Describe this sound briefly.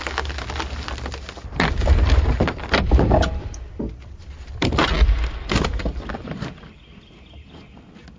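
Old plywood roof decking and roll roofing being pried and torn off wooden rafters.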